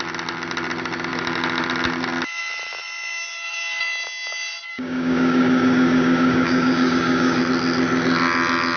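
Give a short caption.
A spindle moulder (wood shaper) runs with a loud steady hum while a wooden coat hanger blank is fed against its cutter to shape the edge.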